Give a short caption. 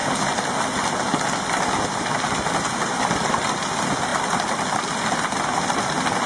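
Heavy hail falling: a dense, steady noise of hailstones striking the ground and a parked car.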